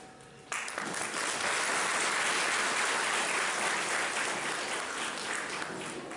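Audience applauding, breaking out suddenly about half a second in and tapering off near the end.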